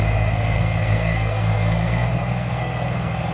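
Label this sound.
toy tractor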